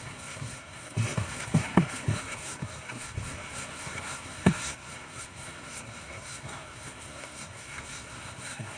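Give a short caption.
Wooden rolling pin rolling a flour-dusted stuffed paratha on a stone rolling board: faint rubbing as it goes back and forth.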